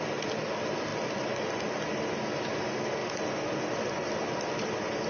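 A few small, scattered clicks and ticks of a screwdriver working the tiny screws that hold a laptop's screen panel, over a steady background hiss.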